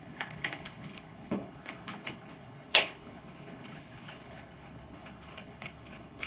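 Phillips screwdriver backing a wheel screw out of a LightRail 3.5 light-mover trolley: a scatter of light clicks and taps of metal on metal, with one sharper click about halfway through.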